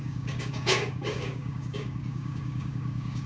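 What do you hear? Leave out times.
A small engine running steadily at an even speed, with a few brief knocks over it.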